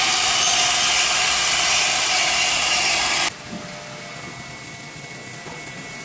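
5-axis CNC router spindle running and cutting polystyrene foam, a loud steady hissing noise. About three seconds in it drops suddenly to a quieter steady run with a faint high whine.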